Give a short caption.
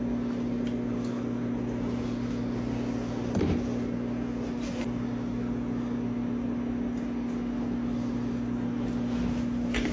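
Microwave oven running with a steady hum, with scattered light clicks and knocks of spice jars, shaker lids and a plastic bowl being handled.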